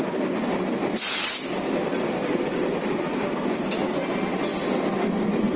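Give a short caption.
Diesel locomotive engine running steadily, with sharp blasts of compressed air hissing from the air brake hoses as they are connected.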